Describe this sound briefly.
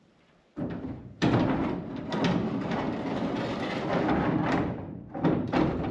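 Renault Estafette's sliding side door being worked along its rail.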